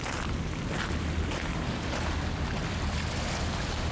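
Footsteps crunching on gravel, several in a row about 0.6 s apart, over the steady rush of a fast-flowing flooded river.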